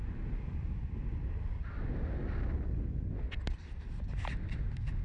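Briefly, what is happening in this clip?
Airflow buffeting an action camera's microphone in paraglider flight: a loud, steady low rumble.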